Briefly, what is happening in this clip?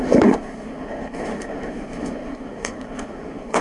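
Utility knife slicing through EVA foam on a cutting mat.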